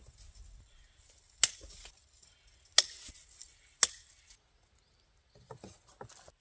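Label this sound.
wood chopping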